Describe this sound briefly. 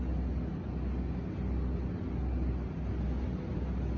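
Haybuster tub grinder chopping straw, running loudly and steadily with a constant hum and an uneven low throb underneath.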